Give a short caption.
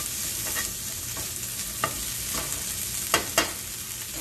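Onions, kidney beans and corn sizzling in a frying pan while a spatula stirs them.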